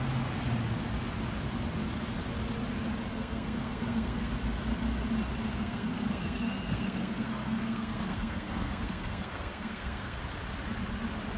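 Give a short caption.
A column of fire and rescue vehicles driving slowly past, their diesel engines running.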